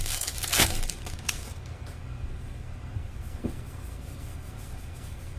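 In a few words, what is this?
card pack wrapper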